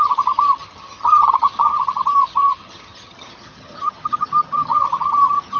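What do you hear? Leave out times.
Zebra dove (perkutut) singing loudly.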